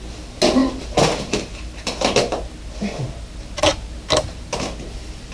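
Short wet squelches and splats of cream pie as it is wiped off a face and shaken off the hands, about eight separate sharp sounds.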